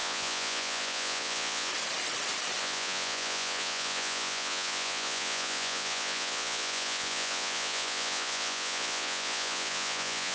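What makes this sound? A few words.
rain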